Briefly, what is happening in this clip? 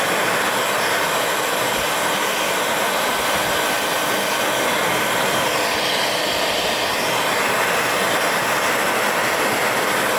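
Gas-powered soldering iron with a hot-air nozzle running to heat a tear in polyethylene plastic for welding.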